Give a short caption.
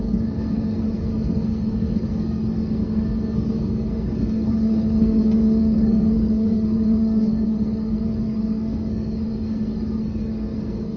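Jet airliner taxiing with its engines at idle, heard from inside the cabin: a steady rumble with a constant low hum.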